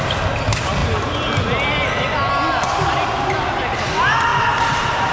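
Badminton rally on an indoor court: sharp racket strikes on the shuttlecock, with court shoes squeaking on the floor, one squeak rising and held for about a second near the end.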